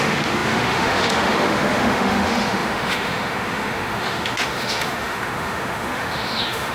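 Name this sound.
rollator walker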